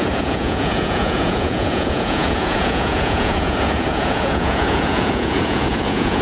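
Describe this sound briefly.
Surf breaking on a sandy beach, with wind on the microphone, as a steady rushing noise.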